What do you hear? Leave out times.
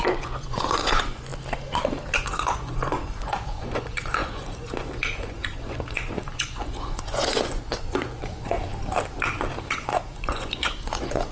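Close-up chewing and wet mouth sounds of a person eating beef curry and rice by hand: a steady run of lip smacks and tongue clicks.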